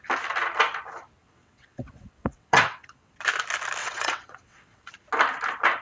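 A deck of oracle cards being shuffled by hand in four rustling bursts with short pauses between, and a couple of soft low thuds about two seconds in.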